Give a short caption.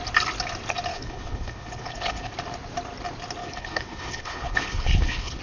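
Coolant pouring from a plastic jug through a funnel into a tractor's radiator filler: a faint trickle with a few small clicks.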